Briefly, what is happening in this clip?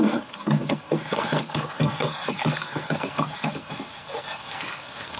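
Gill net being hauled by hand into a small river boat: irregular splashing and dripping water with knocks of net and fish against the hull.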